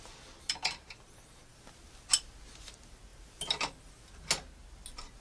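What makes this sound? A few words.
spanner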